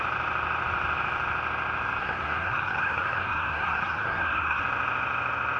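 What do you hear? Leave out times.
A Sierra 4200 metal baler and a grapple material handler running steadily, a constant machine whine over a low hum.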